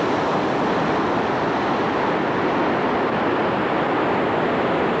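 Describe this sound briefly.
Ocean surf breaking on the beach: a steady wash of noise.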